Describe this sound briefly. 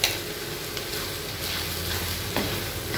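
Garlic, ginger, green chillies and curry leaves sizzling gently in hot oil in a nonstick pan, on lowered heat, as chilli powder is stirred in with a wooden spatula. The spatula clicks against the pan a few times.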